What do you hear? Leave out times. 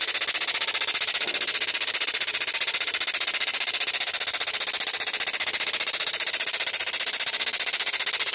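Laser cleaner ablating graffiti paint off a stone block: a steady, dense, high-pitched crackle of very rapid pops where the beam hits the surface.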